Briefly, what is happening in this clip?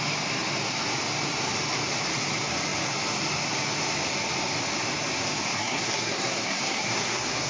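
Multi-wire copper wire drawing machine with in-line annealer running: a loud, steady mechanical drone and whir that never breaks.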